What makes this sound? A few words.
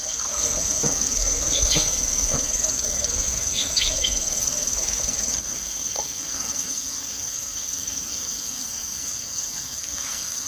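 insects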